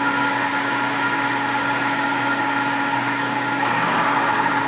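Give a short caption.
Fanuc Tape Center Model D CNC vertical milling machine cutting a metal block in a vise.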